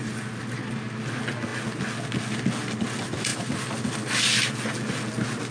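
Foil deco mesh rustling and crinkling as it is pressed flat and rolled up by hand, with a couple of light clicks and a louder crinkle about four and a half seconds in.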